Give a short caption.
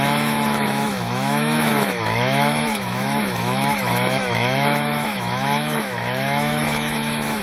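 Dolmar MS-4510 brushcutter's 45 cc two-stroke engine running at high revs while its three-tooth blade cuts grass.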